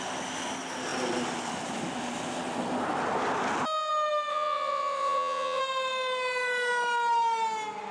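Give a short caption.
Fire apparatus responding: a loud wash of passing truck engine and road noise.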